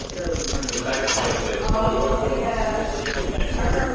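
A clear plastic bag of M&M candies crinkling as it is handled close to the microphone, with a few sharp knocks and a voice in the background.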